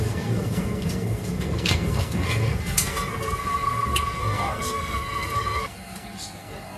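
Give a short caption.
Rumble of a Sprinter commuter train running on the rails, heard from inside the carriage.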